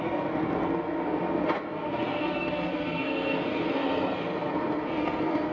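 Diesel engines of a mud-stuck JCB tracked excavator and a forestry machine towing it out, running steadily under load. There is a sharp click about one and a half seconds in and another near the end.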